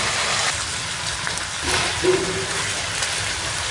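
Pork belly pieces sizzling in a sticky lemongrass-chili sauce in a nonstick frying pan, a steady hiss. Wooden chopsticks stirring the meat click against the pan a few times, the loudest click about one and a half seconds in.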